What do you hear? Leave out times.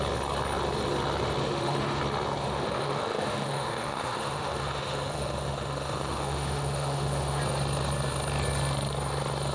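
Air ambulance helicopter's rotor and turbine engine running loud and steady as it descends from a low hover and sets down on a grass field.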